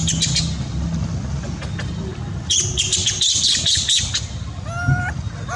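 Animal calls: bursts of quick, high chirps, then two short squawking calls about a second apart near the end.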